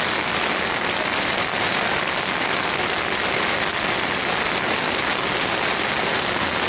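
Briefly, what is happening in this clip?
Steady rushing hiss of water.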